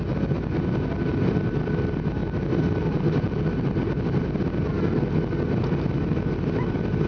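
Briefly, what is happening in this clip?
Steady cabin noise of a Boeing 737 on approach: turbofan engines and rushing airflow heard from inside the cabin over the wing, a deep even rumble with a thin steady whine above it.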